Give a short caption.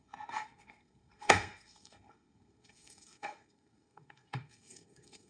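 Handling noise of a laptop on a wooden desk: scattered knocks and taps.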